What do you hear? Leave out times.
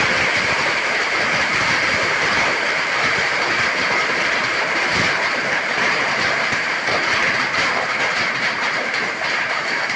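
Heavy rain pouring down, a loud, steady, dense patter that does not let up.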